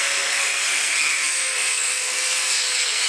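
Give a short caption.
Small electric power tool cutting, its motor running at a steady pitch with a harsh cutting noise.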